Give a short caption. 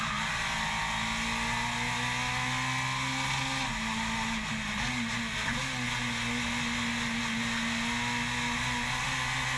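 Race car engine at full throttle heard from an onboard camera, its note climbing through the revs and dropping back sharply at each of several gear changes.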